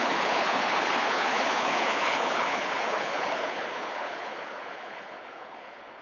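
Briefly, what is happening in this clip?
N700-series Shinkansen running through a station at speed without stopping.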